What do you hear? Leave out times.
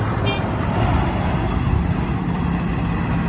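A line of tractors driving past one after another, their diesel engines running steadily.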